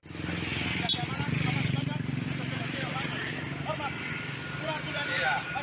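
A motor vehicle engine running close by, a steady low rumble that is loudest about one and a half seconds in, with scattered crowd voices over it.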